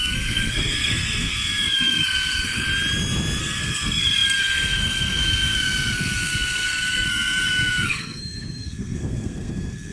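Electric fishing reel motor whining steadily as it winds in line, with a slight waver in pitch. It cuts off about eight seconds in with a brief falling pitch, over a steady low rumble.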